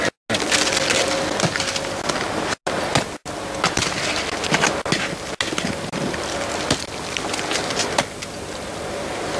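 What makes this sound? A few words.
ice axe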